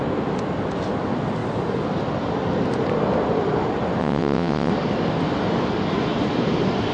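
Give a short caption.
Steady low rumble of the distant GBRf Class 66 diesel locomotives approaching, their two-stroke engines droning, swelling slightly now and then.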